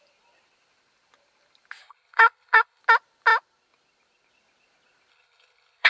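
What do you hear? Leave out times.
Hen turkey yelps from a hunter's turkey call.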